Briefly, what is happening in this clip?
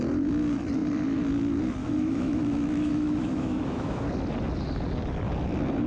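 Onboard sound of a motocross dirt bike engine running hard around a dirt track.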